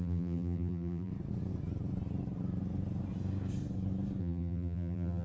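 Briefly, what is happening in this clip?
Performance cars' engines accelerating hard in side-by-side roll races.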